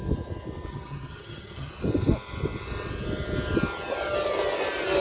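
Electric brushless motor and propeller of an RC P-51 Mustang warbird in flight, a steady whine that grows louder from about halfway through as the plane makes a low pass.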